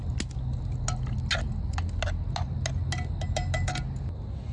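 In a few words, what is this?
campfire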